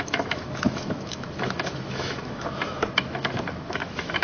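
Irregular small clicks, scrapes and rustles close to the microphone as hands bend and wrap bonsai wire around a pine branch.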